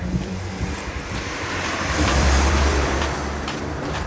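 A car passing on the street: its tyre and engine noise swells over about two seconds, with a low engine hum at its loudest, then fades away near the end.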